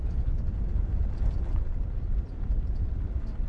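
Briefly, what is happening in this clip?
Truck driving on a gravel dirt road.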